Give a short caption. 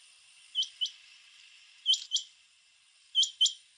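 Rain quail calling.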